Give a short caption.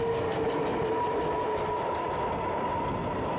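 ET22 electric freight locomotive sounding its horn in one short blast.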